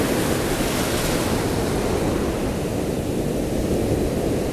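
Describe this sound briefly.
Ocean surf breaking and washing in over a sandy beach: a continuous rushing wash.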